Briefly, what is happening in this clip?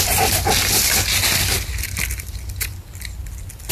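Irregular rustling and crackling of dry leaf litter and twigs underfoot.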